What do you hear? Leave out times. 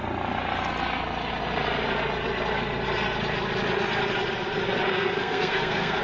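Eurocopter EC135P2+ twin-turbine helicopter flying past overhead.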